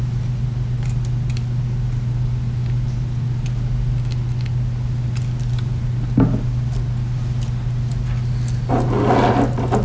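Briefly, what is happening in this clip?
Small robot-kit parts being handled by hand: a carbon-fibre plate and servo cables rustle and knock against a plastic frame.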